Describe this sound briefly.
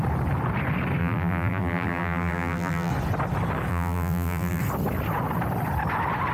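Motorcycle riding along a road at steady speed: the engine's low drone under a constant rush of wind over the camera's microphone.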